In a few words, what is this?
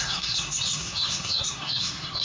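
chicken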